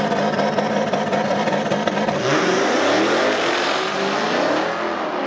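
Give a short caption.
Camaro F-body drag car's stroker engine.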